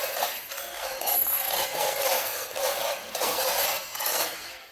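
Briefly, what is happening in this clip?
Loose metal bolts, nuts and washers clinking and clattering irregularly as a pile of them is dumped out and spread about.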